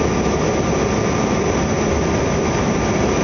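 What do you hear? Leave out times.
Steady in-flight cabin noise of a Bombardier CRJ900 on final approach.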